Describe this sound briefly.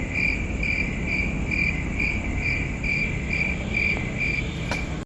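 Cricket chirping at night.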